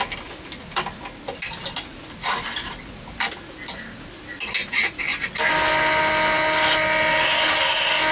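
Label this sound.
drill press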